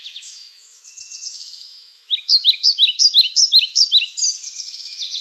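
Songbird singing: a run of quick notes, then from about two seconds in a louder series of rapid repeated chirps, ending in a fast trill that cuts off suddenly.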